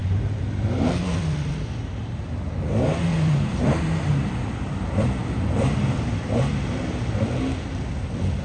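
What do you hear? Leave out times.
Several modified cars driving slowly past one after another, engines revving up and falling back over and over.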